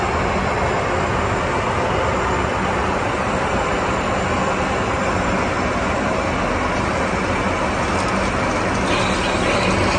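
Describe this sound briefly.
Steady cabin noise inside an Airbus A380 airliner, an even rush that holds level throughout.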